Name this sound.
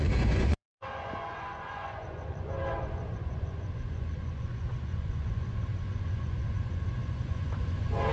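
train horn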